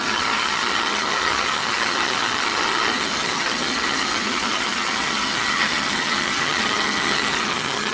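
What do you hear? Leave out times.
Roborock S50 robot vacuum cleaner running steadily, its suction fan and brushes making an even whirr with a faint high whine that comes and goes.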